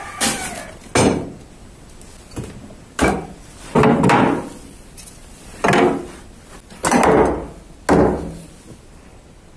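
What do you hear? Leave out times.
Glass jars and plastic food containers being lifted out of and set down on refrigerator shelves, giving a series of separate knocks and clatters. Chickens are calling between them, with a rooster crowing.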